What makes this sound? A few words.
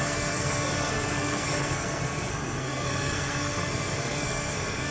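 excavator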